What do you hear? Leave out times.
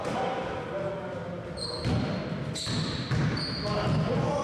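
A basketball bouncing on a hardwood gym floor during play, a series of short knocks, with players calling out on court. It all rings in a reverberant sports hall.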